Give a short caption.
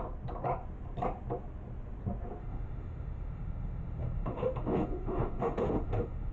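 Small metal door-lock parts clicking and clinking as the latch and the cover plate are handled on a wooden table, in two short bursts of clatter with a quieter lull between.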